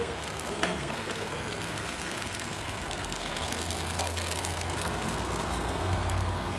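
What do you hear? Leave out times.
Hot oil bubbling and sizzling steadily as chunks of food deep-fry in a large stainless steel pan. A few short clicks of the metal skimmer against the pan come through.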